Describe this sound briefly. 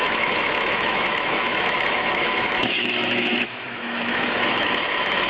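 Sustained electrical arc at an overhead power-line insulator.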